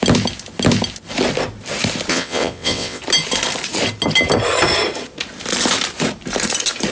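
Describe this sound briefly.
Slime being pressed and squeezed by hand in a bowl, crackling and popping.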